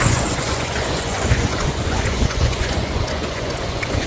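Wind buffeting a phone microphone with an uneven low rumble, over the steady hiss of ocean surf.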